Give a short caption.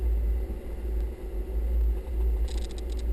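A 4x4 driving over soft sand dunes, heard from inside the cabin: a steady low rumble of engine and tyres, with scattered knocks and rattles from the body.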